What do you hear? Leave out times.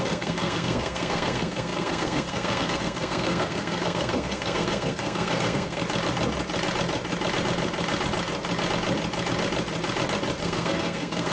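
Treadle sewing machine running steadily through free-motion embroidery: the needle stitches in a fast, even rhythm through fabric held in a hoop.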